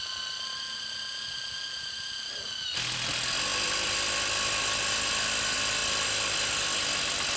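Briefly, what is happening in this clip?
Cordless impact driver spinning a self-drilling screw into half-inch steel: a steady high motor whine while the tip drills.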